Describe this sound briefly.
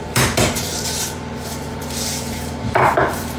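Knife knocking on a wooden cutting board as garlic is cut: a handful of sharp, irregularly spaced knocks.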